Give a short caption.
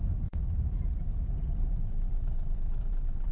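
A small car's engine and road noise, a low steady rumble heard inside the cabin as the car creeps through dense street traffic. It is most likely a Suzuki Mehran with its small three-cylinder engine.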